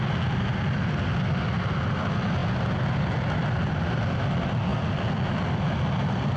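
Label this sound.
jet engine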